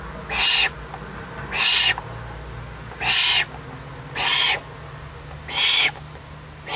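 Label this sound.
eagle-owl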